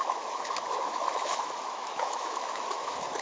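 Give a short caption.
Shallow, rocky mountain stream rushing steadily over stones.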